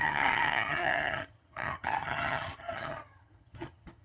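Crowing call: one long call, then two shorter ones.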